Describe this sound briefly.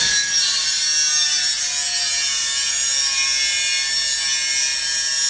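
Handheld angle grinder grinding a steel beam.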